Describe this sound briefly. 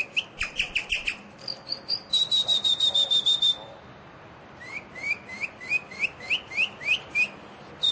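Nightingale singing in separate phrases: quick runs of repeated rising notes, fast trills and a held warbling note, with short pauses between the phrases.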